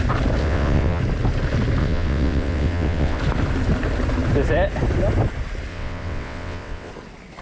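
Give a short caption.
Wind rushing over the camera microphone while a mountain bike rolls fast down a dirt trail, with tyre noise and scattered rattles and clicks from the bike, and a steady low hum underneath.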